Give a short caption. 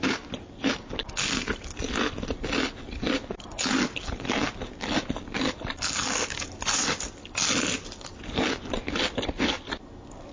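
Eating sounds.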